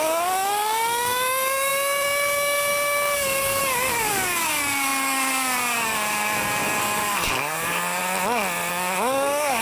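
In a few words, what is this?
nitro RC engine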